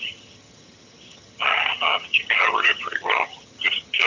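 A voice coming through a mobile phone's speaker held up to a microphone. The speech sounds thin and narrow like telephone audio, with a few short phrases in the second half after a quiet start.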